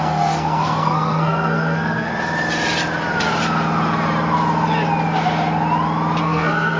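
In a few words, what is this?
siren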